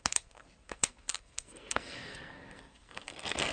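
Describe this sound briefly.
Plastic packaging being handled and crinkled as thread and bead packets come out of a cross-stitch kit. Short sharp crackles come first.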